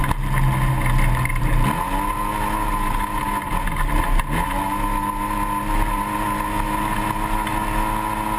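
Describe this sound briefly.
Onboard sound of a 2008 Polaris RZR side-by-side's engine running hard at high, steady revs during a dirt-track race. Several times the revs dip briefly and climb straight back, as the throttle is lifted and reapplied.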